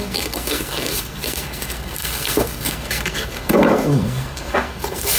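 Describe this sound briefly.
Clear plastic wrap crinkling and rustling as it is pulled and handled around a new induction cooker.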